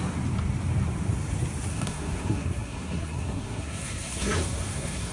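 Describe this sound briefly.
Narrow-gauge steam train with its 1932-built locomotive running slowly into the station, its carriages rolling close past with a rumble that grows louder as it nears.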